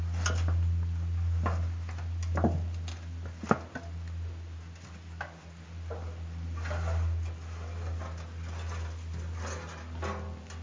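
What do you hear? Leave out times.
Sheet of corrugated iron being handled and shifted around a fire pit: irregular metallic clanks, scrapes and rattles.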